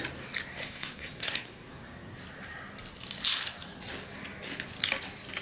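Close eating sounds of a crisp fried pumpkin-flower fritter (kumro fuler pakura) being bitten and crunched, with wet clicks of chewing and mixing rice by hand. The loudest crunch comes a little past the middle.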